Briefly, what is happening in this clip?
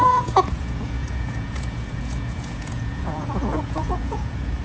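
Chickens clucking.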